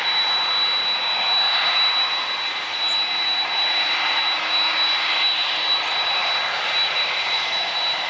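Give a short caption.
Jet airliner engines running, a dense rushing noise carrying a steady high whine and a lower hum.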